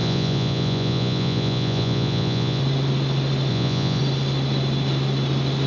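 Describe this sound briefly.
Helicopter in flight, heard from inside the cabin: a steady low drone with a high whine over it, unchanging throughout.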